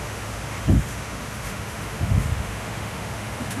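Steady hiss of background noise picked up by a handheld phone microphone, with two low muffled thumps from the phone being handled, about one second and two and a half seconds in.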